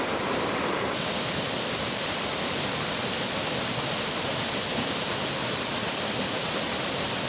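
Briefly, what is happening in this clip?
Steady rush of fast water pouring down a wooden mill race and splashing around the horizontal water wheel of a Norse grain mill (kvernhus).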